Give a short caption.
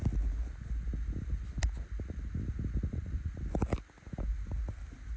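Handling and walking noise on a handheld phone's microphone: a steady low rumble with soft footfalls.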